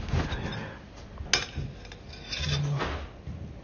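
Knife and plate clinking as a slice of cheesecake is cut and served onto a ceramic plate, with scattered clicks and one sharp clink about one and a half seconds in.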